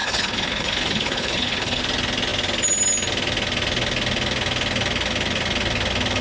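A vehicle engine starting up and settling into a steady idle with a fast, even clatter.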